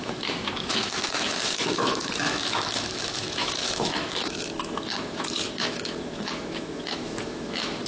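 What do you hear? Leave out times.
Knives and forks cutting through crisp toast on stoneware plates: the toast crust crunches and crackles in quick, irregular bursts, with light clicks of cutlery on the plates.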